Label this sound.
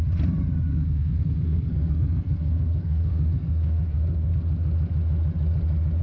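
motorcycle engine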